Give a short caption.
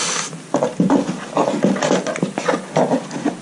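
Handling noise of a plastic drone remote and a folded mini drone on a wooden table: a short rustle, a run of small clicks and knocks.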